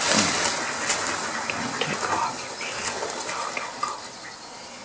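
A flock of mallards splashing and paddling on the water of a pool, with a few soft, short quacks among them.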